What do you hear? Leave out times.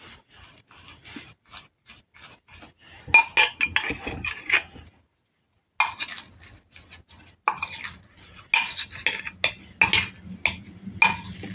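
Metal spoon stirring flour and sourdough starter in a bowl.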